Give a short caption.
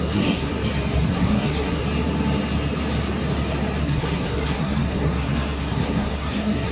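Diesel engine of a JCB tracked excavator running steadily as the machine digs and swings, with a low steady drone.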